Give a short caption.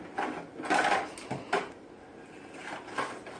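Kitchenware clattering and knocking in irregular bursts as a toddler rummages through a low kitchen cupboard.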